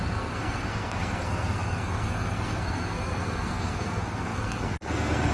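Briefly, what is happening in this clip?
EMD GP40-2 diesel-electric locomotive's turbocharged 16-cylinder engine running with a steady low drone as it slowly pulls loaded stone hopper cars.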